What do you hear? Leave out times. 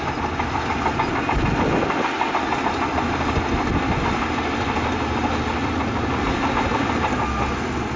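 Diesel engines of heavy earthmoving machinery, bulldozers and dump trucks, running steadily.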